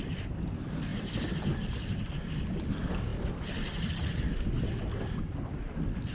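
Wind buffeting the microphone over water slapping against the hull of a small open boat on a choppy river.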